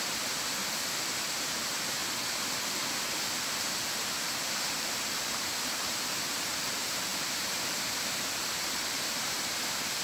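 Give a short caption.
A stream rushing steadily, an even hiss with no breaks.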